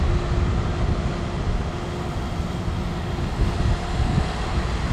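Diesel engine of an aquatic weed harvester, a paddle-wheel work boat, running steadily as it passes close by: a continuous drone with a low rumble underneath.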